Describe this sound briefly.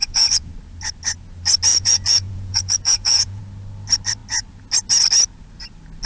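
Blue tit nestlings calling in the nest.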